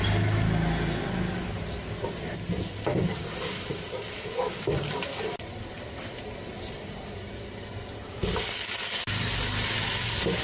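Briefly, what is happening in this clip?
Sliced onions sizzling in hot oil in a pot while a wooden spoon stirs them, with knocks and scrapes of the spoon against the pot.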